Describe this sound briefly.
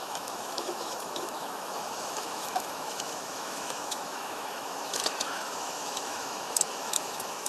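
Small birds pecking at seed in a feeder.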